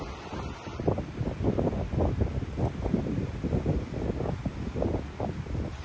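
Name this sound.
wind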